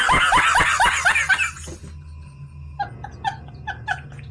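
A man's loud burst of laughter, a rapid run of repeated 'ha' pulses, for about two seconds. After a short pause come a string of short high-pitched squeaks, about three a second, over a low steady hum.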